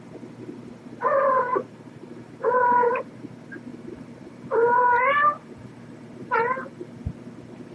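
Kitten meowing four times, short calls a second or so apart, the third the longest and rising in pitch.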